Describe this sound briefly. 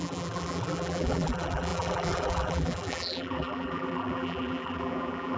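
Goodman heat pump outdoor unit running with a steady mechanical hum.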